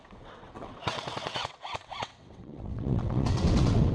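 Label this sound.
airsoft gun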